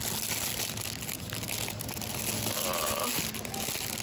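Crinkling and rustling of plastic-wrapped zucchini packs being handled and shifted in a cardboard produce box, over a low steady hum.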